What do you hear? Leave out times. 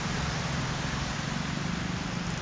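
Outdoor seaside ambience.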